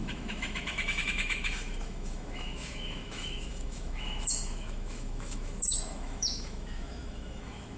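Birds chirping: a rapid trill about half a second in, then three short, sharp, high calls that fall quickly in pitch around the middle.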